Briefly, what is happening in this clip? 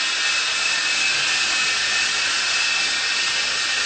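MJX T05 coaxial RC toy helicopter in flight: a steady high whine from its small electric motors over the rushing hiss of its rotors.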